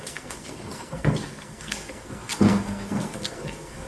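Spoon stirring a thin, wet cassava starch batter in a plastic bowl: sloshing and scraping, with two louder knocks of the spoon against the bowl about a second and two and a half seconds in.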